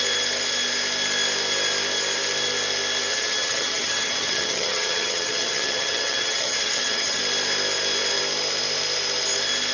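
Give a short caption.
Belt grinder running with a steady motor whine, a small metal fitting pressed against the belt in repeated passes, each pass a burst of hissing grind.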